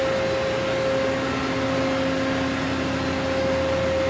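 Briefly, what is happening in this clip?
Mori Seiki SL-65B CNC lathe powered up and idling: a steady machine hum with a held tone over it.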